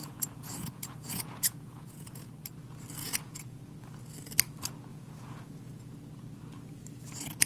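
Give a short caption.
Haircutting scissors snipping close to a binaural microphone: irregular faint snips.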